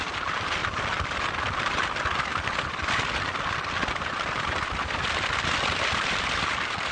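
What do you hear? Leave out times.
Steady rushing noise of a motorcycle on the move: wind and road noise.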